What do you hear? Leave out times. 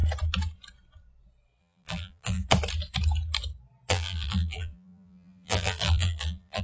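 Typing on a computer keyboard: quick runs of key clicks in about four bursts, with short pauses between them.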